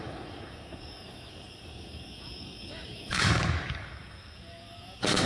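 Pyro Demon 'Firestorm' 500-gram, 9-shot firework cake firing: the echo of one shell burst fading at the start, a loud report with a rough fading tail about three seconds in, and two sharp bangs a fraction of a second apart near the end.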